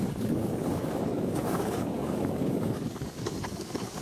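Snowboard base and edges sliding over packed snow: a steady, low rushing, with wind buffeting the microphone as it moves along.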